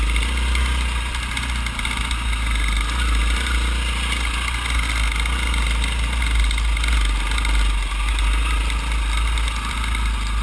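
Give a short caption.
Dirt bike engine running at trail-riding speed, heard from a camera mounted on the bike, with a heavy, steady wind rumble on the microphone.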